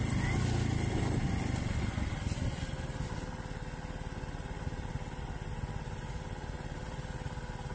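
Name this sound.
crow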